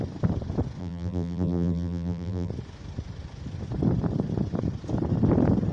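Wind buffeting the microphone: an uneven, gusty low rumble that swells louder about four seconds in and peaks near the end.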